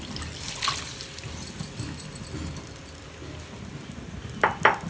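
Pressure-cooked duck pieces and their broth poured from a glass bowl into a clay pot, a soft splashing and trickling of liquid and meat. Near the end come three sharp knocks, the last the loudest.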